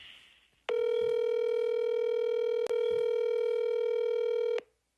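Telephone dial tone: one steady, loud tone on the phone line, starting about a second in and cutting off sharply about four seconds later, with a brief click near the middle. It is heard while a third party is being dialled into a three-way call.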